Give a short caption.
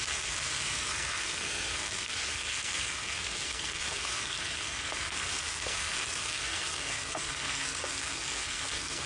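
Kimchi and rice sizzling in pork fat in a frying pan while being stirred with a wooden spatula, with occasional taps of the spatula against the pan.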